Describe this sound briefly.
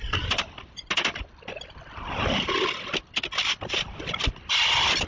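Street repair work with hand tools.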